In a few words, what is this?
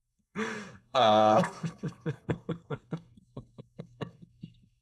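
laughter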